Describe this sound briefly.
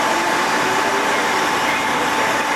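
Steady hum of an idling engine with a constant high whine over it.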